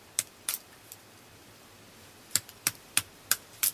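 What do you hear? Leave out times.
Small dry twigs snapped by hand, a series of sharp cracks in small groups, with rustling of sticks and dry leaves in between as kindling is laid.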